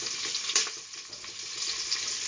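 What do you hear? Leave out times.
Sliced onions hitting hot oil and whole spices in a pressure cooker and frying.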